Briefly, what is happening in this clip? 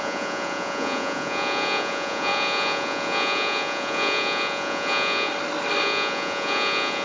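High-speed rotary cutter of a lathe threading jig, spinning at about 3,000 RPM, running with a steady whine and a rhythmic pulsing as it cuts threads into a turned box piece.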